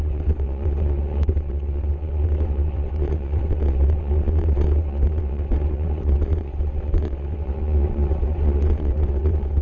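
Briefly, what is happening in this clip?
Steady, loud rumble of wind on the microphone of a camera riding on a racing bicycle at speed, mixed with road and tyre noise and scattered sharp clicks.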